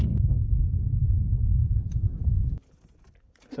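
Wind buffeting the microphone on an open boat deck: a loud, uneven low rumble with a few light clicks, which cuts off suddenly a little under three seconds in. A man's voice begins near the end.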